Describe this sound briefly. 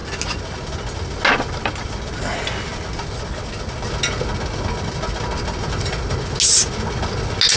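Scattered sharp clinks and taps of utensils and dishes on a camp dinner table, over a steady low hum.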